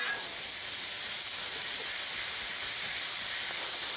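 Zucchini and yellow squash noodles sizzling in butter and olive oil on a hot flat-top griddle: a steady hiss.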